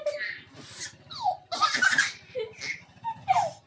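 A toddler laughing in repeated short bursts as he is tickled, mixed with an adult's playful voice.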